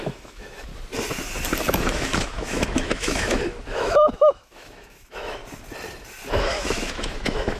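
Mountain bike rattling and clattering down a loose rock trail, with wind buffeting the camera microphone. About four seconds in come two short pitched calls that rise and fall, followed by a brief lull.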